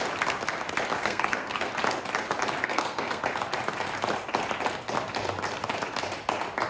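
Audience applauding: many hands clapping in a dense, steady patter that thins a little toward the end.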